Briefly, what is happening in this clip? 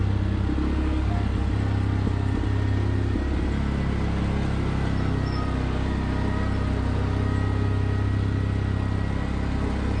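CF Moto 450 ATV engine running steadily under load on an uphill dirt track, with small rises and dips in pace but no sharp revving.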